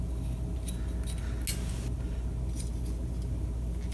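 A few sharp little clicks from handling a porcelain light socket and its metal pull-chain switch while working a piece loose. One click about one and a half seconds in is much louder than the rest. A steady low hum runs underneath.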